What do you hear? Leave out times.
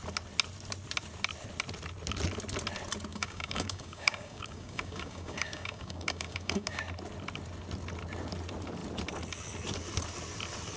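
Bicycle tyres rolling over a gravel road, with a dense stream of small clicks and rattles over a steady low rumble.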